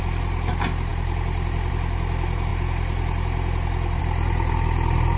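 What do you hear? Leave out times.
Engine idling steadily with a low, unchanging hum, with a few light clicks scattered through it.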